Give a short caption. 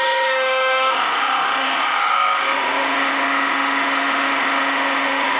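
Homemade CNC router cutting a wooden guitar body: the wood router's motor spins the bit with a steady whine made of several tones, a few of which shift in pitch now and then as the machine moves.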